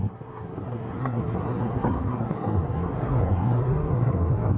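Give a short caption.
Steady road noise inside a moving car's cabin at freeway speed.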